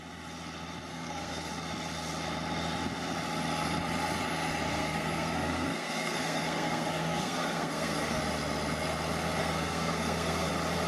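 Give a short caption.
CAT C9 ACERT 8.8-litre turbocharged six-cylinder diesel of a Challenger MT765B tracked tractor running steadily under ploughing load at around 1650–1700 rpm.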